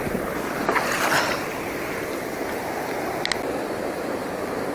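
Steady rush of river current and wind around a small boat in tailwater below a dam. A single sharp click sounds about three and a half seconds in.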